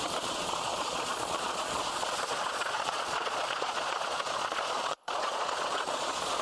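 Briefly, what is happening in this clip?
Stiga snow racer's plastic skis hissing and scraping over packed snow during a fast downhill run: a steady, crackly rush of noise.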